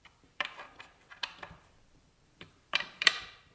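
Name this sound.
chainsaw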